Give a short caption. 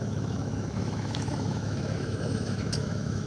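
A small river boat's motor running steadily under way, a continuous low hum.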